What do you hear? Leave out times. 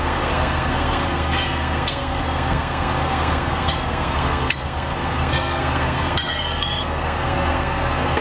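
Truck engine idling steadily, with scattered metal clanks and clinks of steel wheel-lift parts (crossbar, wheel grids, L-arms) being fitted together on a tow truck.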